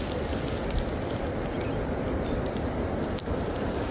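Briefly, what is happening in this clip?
Steady rumble of a vehicle moving along a rough dirt trail, with wind buffeting the microphone.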